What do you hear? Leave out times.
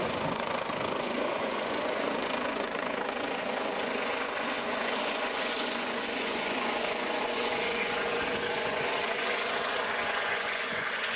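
Rescue helicopter running close by, a steady turbine whine over rotor noise as it lifts off the mountainside and flies away.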